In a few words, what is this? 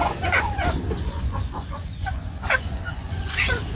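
chicken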